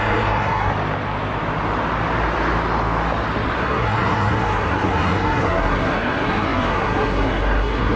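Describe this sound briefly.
French fire engines pulling out with their engines running as a steady low rumble.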